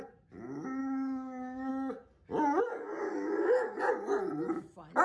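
Great Dane howling: a long steady howl, then a wavering one that rises and falls in pitch, breaking into short barks near the end.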